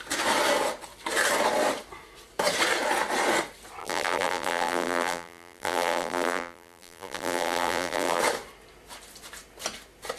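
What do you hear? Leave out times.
A trowel working mortar in a metal bucket.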